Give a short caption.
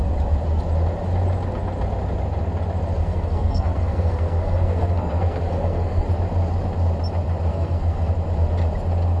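Heavy diesel earthmoving machinery running steadily under load, a low engine drone with a rougher rumble above it that wavers slightly but never stops.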